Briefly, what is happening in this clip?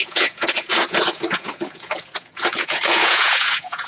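Foil wrappers of Topps Chrome Jumbo baseball card packs being torn open and crinkled by hand.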